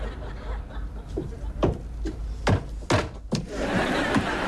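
A handful of sharp knocks and thumps, about five spread over two or three seconds, like footsteps and a door on a sitcom set, with faint studio-audience chuckling.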